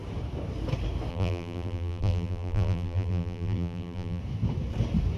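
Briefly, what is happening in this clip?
Passenger train coach running along the track, heard from aboard: a steady low rumble of the wheels with clickety-clack over the rail joints.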